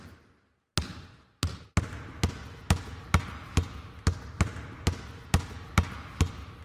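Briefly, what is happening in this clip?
Basketball dribbling on a hard floor.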